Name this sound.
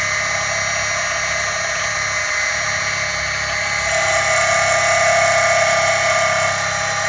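lathe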